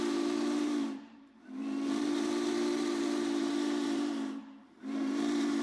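Norfolk & Western J Class 611's steam chime whistle blowing loud three-note blasts with a hiss of steam: the end of a long blast, a second long blast, a short one, and a long one starting near the end. Together they make the long-long-short-long pattern of the grade-crossing signal.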